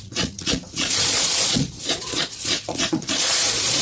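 A knife blade scraping the fuzzy skin off a hairy gourd (chi qua) in a series of short, faint, irregular strokes.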